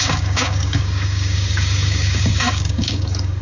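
Kitchen faucet running a stream of pink RV antifreeze into a stainless steel sink, with the RV's water pump running steadily underneath as a low, rapidly pulsing hum. The faucet is open, so the pump runs on to keep the lines pressurized. A few faint clicks, and the stream stops near the end.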